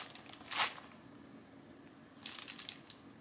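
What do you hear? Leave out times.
Plastic Amazon padded mailer being torn open and crinkled.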